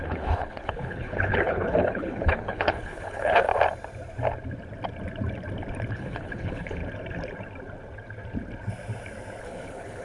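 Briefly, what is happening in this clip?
Underwater sound of scuba diving.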